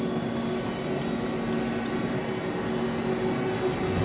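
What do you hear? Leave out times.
A Sunfirm CHT 5680 oil-field CNC lathe runs its spindle in third gear at 50 RPM, giving a steady machine hum with two held tones.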